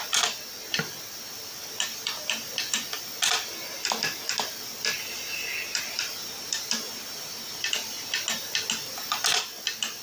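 Arcade joystick and push buttons in a homemade wooden controller box clicking as they are worked with one finger. The clicks are sharp and irregular, one to three a second, some in quick pairs, as the stick is nudged and the buttons are pressed to pick letters.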